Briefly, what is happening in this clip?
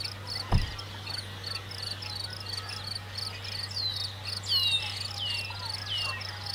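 Wetland ambience: a steady high chorus of insects.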